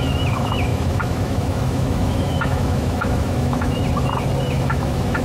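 Wild turkeys calling: a scattered string of short, sharp notes, one every half second to a second.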